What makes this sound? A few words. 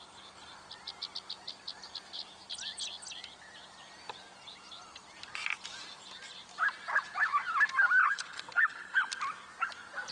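animal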